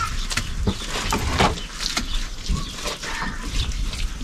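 A livestock bleat trails off just after the start, followed by scattered light knocks and clicks.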